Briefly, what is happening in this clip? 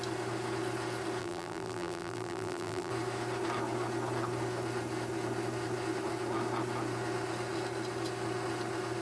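Benchtop drill press motor running with a steady hum while a twist bit, centred by a self-centering hinge-bit sleeve, drills into wood through a hinge's screw hole, with a few sharp ticks.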